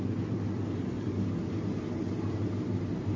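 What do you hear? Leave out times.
Steady low mechanical hum.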